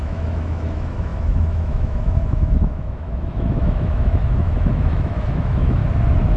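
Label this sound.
wind noise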